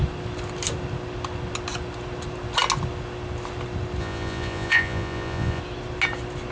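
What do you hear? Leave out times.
Sharp metal clicks and clinks of a screwdriver working on a pool pump motor's capacitor cover, about six scattered taps over a faint steady hum.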